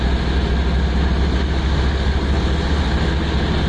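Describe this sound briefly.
CSX diesel locomotives rumbling steadily as they pull a freight train slowly past, wheels rolling on the rails.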